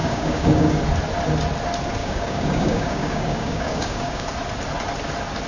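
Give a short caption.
Steady rain falling on a wet surface, an even hiss of drops.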